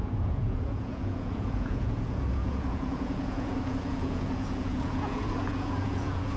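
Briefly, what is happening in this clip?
A train running on the elevated railway tracks overhead: a steady low hum with city street noise and passers-by talking.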